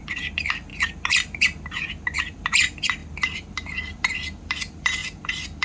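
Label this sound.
spoon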